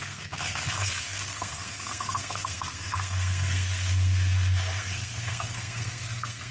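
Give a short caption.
A spatula stirring food in a pot, with light frying sizzle and scattered clinks and knocks of utensils.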